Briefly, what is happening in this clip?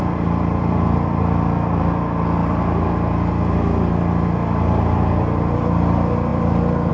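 Coot ATV's engine running steadily while driving slowly along a rough woodland trail.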